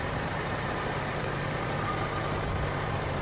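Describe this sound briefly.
Heavy truck diesel engine idling steadily.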